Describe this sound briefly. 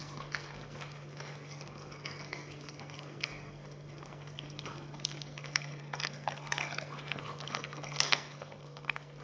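Pit bulls chewing and crunching raw chicken pieces: irregular wet crunches and crackles, with a steady low hum underneath.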